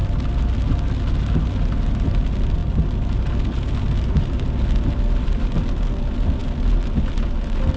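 Road and engine rumble from inside a moving pickup truck's cab on a wet road, with rain hitting the windshield: a steady low noise with faint scattered ticks.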